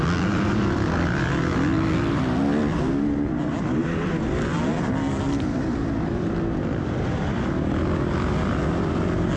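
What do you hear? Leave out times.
Motocross bike engine revving up and down as it is ridden hard over a dirt track, heard from the rider's helmet, with a heavy rumble of wind and ground noise on the microphone.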